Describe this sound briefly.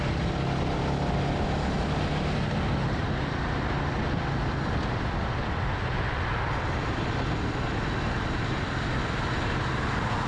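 Royal Enfield Meteor 350's single-cylinder engine under way.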